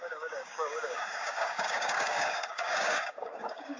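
Voices talking over a loud rushing noise, sounding harsh and distorted like a radio; the noise cuts off suddenly a little over three seconds in.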